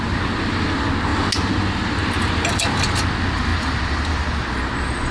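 A knife breaking hexamine fuel tablets on a small metal folding stove: one sharp click about a second in and a few lighter clicks about a second later, over a steady low rumble.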